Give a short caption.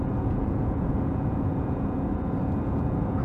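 Steady engine and airflow noise inside the cabin of an Airbus A320 in flight shortly after takeoff, with a constant low hum running through it.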